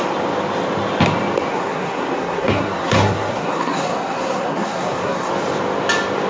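A handful of short, separate knocks and clicks from kitchen items being handled and set down on a work table, over a steady background hum.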